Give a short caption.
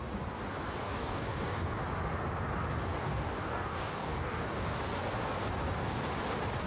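A rushing, wind-like noise over a low rumble, slowly swelling.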